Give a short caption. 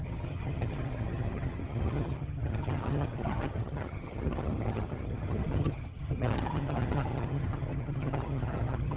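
Mountain bike descending a dirt trail at speed: wind buffeting the microphone with a heavy low rumble, tyres running over the ground, and frequent short knocks and rattles from the bike.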